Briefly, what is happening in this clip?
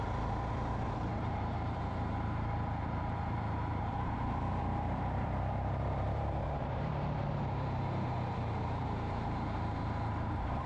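Royal Enfield Himalayan's 411 cc single-cylinder engine running steadily at an even road speed, its pitch holding nearly level.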